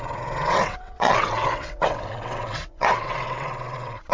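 A dog vocalizing in a string of loud calls, about one a second, each lasting close to a second.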